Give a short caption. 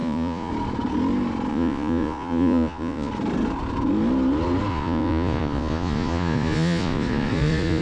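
2016 KTM EXC 200 two-stroke dirt bike engine heard from the bike itself while riding a rough trail. The revs rise and fall over and over as the throttle is worked and gears are changed.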